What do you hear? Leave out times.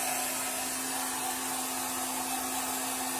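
Handheld electric hair dryer running steadily, blowing air onto a wet cat's fur, with a steady motor hum under the rush of air.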